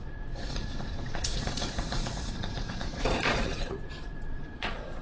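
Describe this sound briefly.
Glass water bong lit with a lighter and hit.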